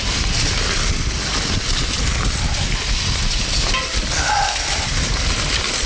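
Mountain bike riding fast down a leaf-covered dirt trail: wind buffeting the chest-mounted camera's microphone over the rolling tyres, with scattered knocks and rattles from the bike.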